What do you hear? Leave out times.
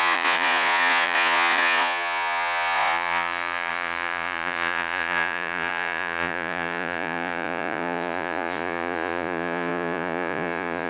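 Intercités train of Corail passenger coaches behind a CC 72100 diesel locomotive passing close at speed.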